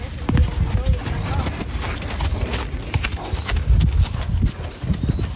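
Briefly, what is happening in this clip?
Hoofbeats of a mare and her foal trotting and cantering over grass and dirt: irregular dull thuds.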